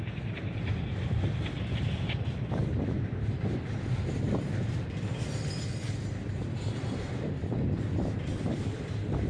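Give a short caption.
Double-stack intermodal freight train's well cars rolling past in a steady rumble, with wheels clacking over rail joints and rattling.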